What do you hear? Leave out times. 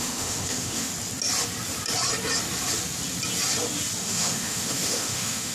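Green jackfruit curry sizzling in a pan as it is stirred with a metal spatula, which scrapes and taps against the pan at irregular intervals over a steady frying hiss.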